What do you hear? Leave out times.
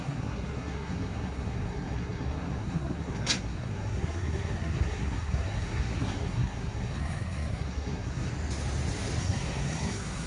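Steady low motor-vehicle rumble.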